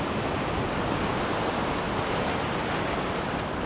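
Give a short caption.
Ocean surf.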